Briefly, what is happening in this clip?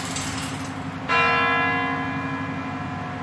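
The Kremlin's Spasskaya Tower clock striking the hour on its big bell.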